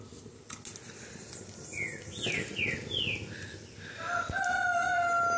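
A rooster crowing: a few short falling notes, then one long held note that ends the crow. A sharp click about half a second in.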